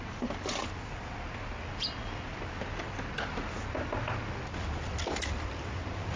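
Scattered light clicks and knocks of green PPR plastic pipe and fittings being handled and pushed together, the sharpest about five seconds in, over a steady low hum.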